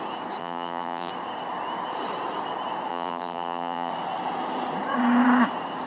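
Night-time field ambience: a steady high-pitched insect trill with a few faint chirps, and one short, low call about five seconds in.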